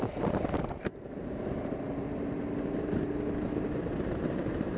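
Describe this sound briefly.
KTM 1290 Super Adventure's V-twin engine running steadily at road speed, with wind and road rush heard from the rider's seat.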